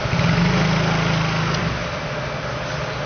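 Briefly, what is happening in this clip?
Low, steady rumble of a nearby idling vehicle engine with a fast, even pulse.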